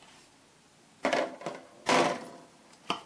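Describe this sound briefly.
About five light knocks and clicks of small objects being handled and set down on a work surface.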